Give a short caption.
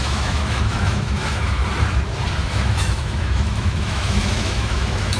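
Loaded coal hopper cars of a freight train rolling past, with a steady rumble and clatter of steel wheels on the rails.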